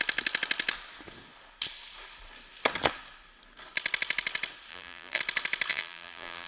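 Paintball marker firing rapid strings of shots, about a dozen a second, in three bursts of under a second each, with a few single sharp cracks between them.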